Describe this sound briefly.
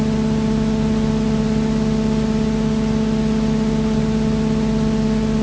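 A steady, unchanging hum of several fixed tones over a constant hiss, holding the same level throughout with no rise or fall.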